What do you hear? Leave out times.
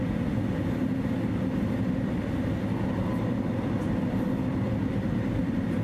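Amtrak passenger train running at speed, heard from inside a passenger car: a steady rumble of wheels on rail with an even mechanical hum, and a few faint clicks.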